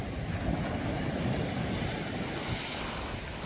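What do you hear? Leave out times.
Sea surf breaking and washing up a pebble beach.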